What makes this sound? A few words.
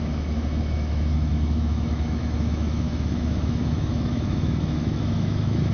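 crane engine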